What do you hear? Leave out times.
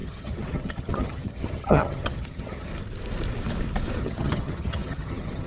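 Mountain bike being ridden over a dirt trail.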